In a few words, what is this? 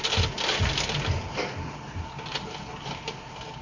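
rain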